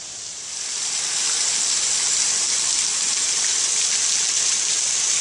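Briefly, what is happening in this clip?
Garden fountain jet splashing into a rock-lined pool.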